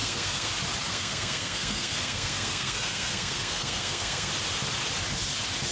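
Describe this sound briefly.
Hose spray nozzle hissing steadily as a pressurised jet of water washes over metal stall rails and a wet floor.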